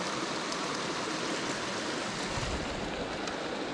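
Small mountain stream rushing and splashing over rocks, a steady water sound.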